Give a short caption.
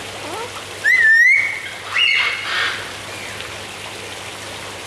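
Palm cockatoo whistling.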